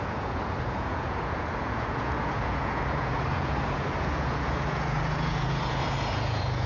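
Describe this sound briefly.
Cars driving past on a multi-lane street.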